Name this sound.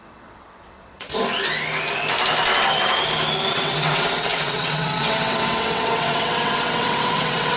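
washing machine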